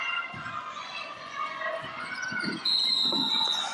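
Basketball game noise with thuds of the ball and feet on the court, then about three seconds in a referee's whistle blows one long steady blast of nearly a second, stopping play as a player goes down on the court.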